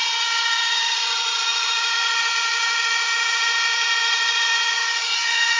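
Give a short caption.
Electric power tool working wood: a steady motor whine with the scraping, rubbing sound of the wood against it, the pitch sagging slightly now and then as it takes load.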